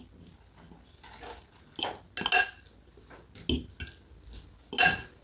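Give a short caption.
Metal fork mixing tuna and blue cheese in a glass bowl: irregular clinks and scrapes of the fork against the glass with soft squishing.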